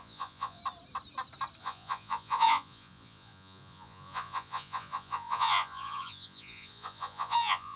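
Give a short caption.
Chickens clucking in quick runs of short repeated notes, in three stretches with brief pauses between them. A short rushing noise comes just before the first run.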